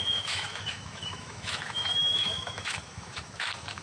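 Metal ladle stirring and scraping vegetables in an aluminium kadhai: a few faint, irregular scrapes and knocks against the pan.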